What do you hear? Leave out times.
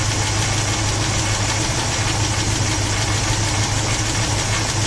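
Chevy 350 small-block V8 idling steadily, with a rattle from the top end that the owner thinks might be a stuck valve lifter.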